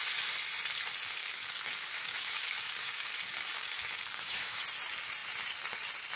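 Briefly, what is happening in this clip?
A metal spatula scrapes and spreads oil in a black pan in short separate strokes.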